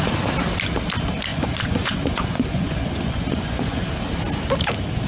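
Sharp taps, about six in quick succession from about a second in, then one more near the end, over a faint steady hiss.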